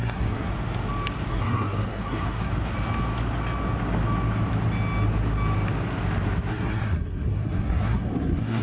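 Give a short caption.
John Deere backhoe loader's diesel engine running steadily.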